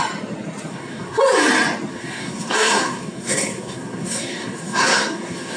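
A woman breathing hard from exercise: short, sharp gasping breaths about every second or so, the loudest a voiced huff about one and a half seconds in.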